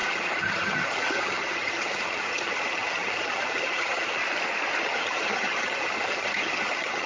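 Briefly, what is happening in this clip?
Shallow river current rushing and rippling over rocks at the bank, a steady even wash of water.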